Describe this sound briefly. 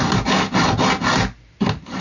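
Needle file rasping across the broken end of a silver ring shank in quick, short strokes, in several runs broken by brief pauses. The grainy break is being filed flat and clean so the ends can be soldered.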